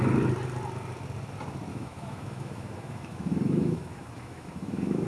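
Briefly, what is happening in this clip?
Busy city street traffic.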